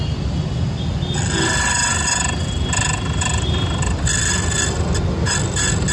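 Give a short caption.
Key-duplicating machine running.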